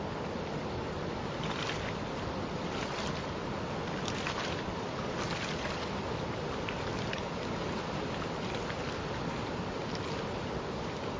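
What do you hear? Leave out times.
Steady rushing of a swollen river running high with flood water.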